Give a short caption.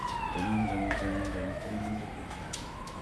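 A siren wailing in slow sweeps.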